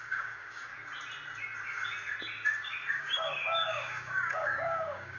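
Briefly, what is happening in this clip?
Animal chirping and cooing calls, bird-like: many short arching notes repeated in quick succession, with higher chirps among them.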